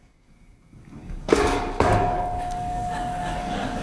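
Handling clatter and a sharp knock at the lectern, then a single steady ringing tone through the public-address system for nearly two seconds that cuts off just before the end: microphone feedback.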